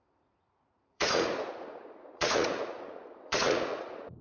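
Three semi-automatic rifle shots from an Anderson Manufacturing Dissipator AR-15 with a 16-inch barrel, about a second apart, each echoing off across the range. Near the end, a steady loud noise sets in.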